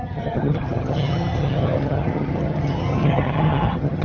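Sheep bleating several times in a crowded livestock market, over the background chatter of people.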